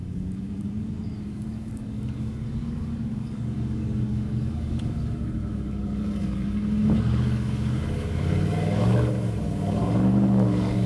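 SUV engine running and revving as the vehicle drives through a shallow muddy stream. The revs rise and fall and get louder in the second half. Water splashes from the tyres near the end.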